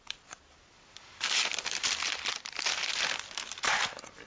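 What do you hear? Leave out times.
Clear plastic packaging crinkling and rustling as it is handled and unwrapped.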